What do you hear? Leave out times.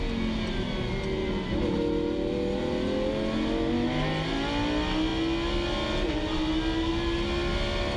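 Lamborghini Huracán's V10 at racing speed, heard from inside the cabin.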